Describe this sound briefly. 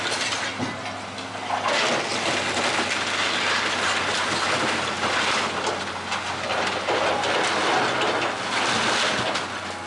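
Tracked hydraulic excavator demolishing a wood-framed building: its diesel engine runs steadily underneath while timber roof and wall framing crunches, splinters and crashes down in repeated loud bursts.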